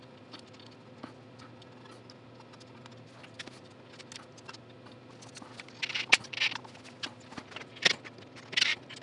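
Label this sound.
hand tools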